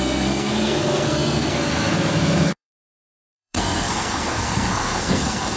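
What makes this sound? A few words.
garbage truck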